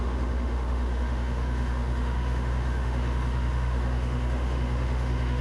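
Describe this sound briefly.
Heavy diesel tractor engine idling steadily at an unchanging pitch.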